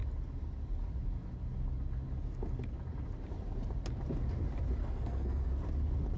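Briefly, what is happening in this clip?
Steady low rumble of a 4x4 driving slowly along a wet gravel road, heard from inside the cab, with a few light clicks.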